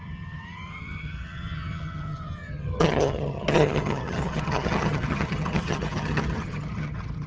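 Electric motor and propeller of an E-Flite Air Tractor 1.5m RC plane whining on the landing approach, the pitch dropping steeply as it throttles back. It touches down on the asphalt runway about two and a half seconds in with two sharp knocks, then rattles as it rolls out.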